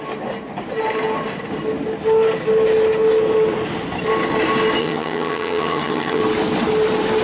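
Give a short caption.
Los Angeles Railway yellow streetcar running by on its track with a steady whine over a rumble. It is loudest as the car passes close and fades as it moves away.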